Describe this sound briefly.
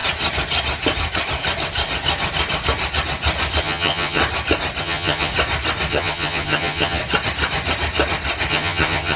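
Hand-drill friction fire: a burdock spindle twirled back and forth between the palms, grinding into a willow hearth board with a rapid rhythmic wooden rubbing.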